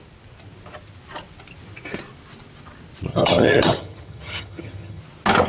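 Hand tools clinking against a steel bench vise: light clicks as a wrench works a part in the jaws, then the wrench clattering down onto the bench about three and a half seconds in, and a sharp metal knock near the end.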